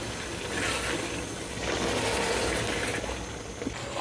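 Silicone spatula stirring thick chicken and chickpea curry in a cooking pot: faint wet stirring and cooking noise that swells about a second in and again from about two to three seconds.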